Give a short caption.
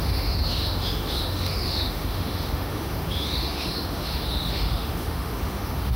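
Small birds chirping in two bouts of short rising-and-falling calls over a low, steady outdoor rumble.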